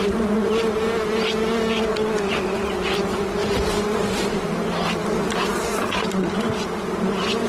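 Wild honey bees buzzing around a freshly cut honeycomb: a steady hum with scattered light clicks and rustles over it.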